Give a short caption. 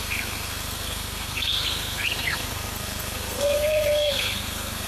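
Wild birds calling, with scattered short chirps and trills over a steady low hum.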